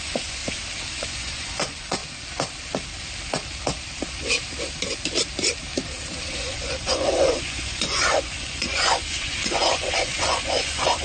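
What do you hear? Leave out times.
A steel slotted spoon clinking and scraping against a metal kadai as a thick fish masala is stirred while it fries, over a steady sizzle.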